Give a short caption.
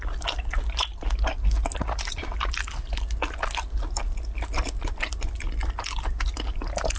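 Biting and chewing of a soft, sticky, stretchy cake coated in syrup and crumbs: a steady run of wet mouth clicks and smacks.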